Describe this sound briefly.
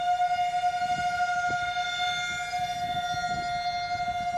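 Outdoor fire and civil-defence warning siren sounding one long steady tone without rising or falling in pitch, its loudness swelling and dipping as it goes.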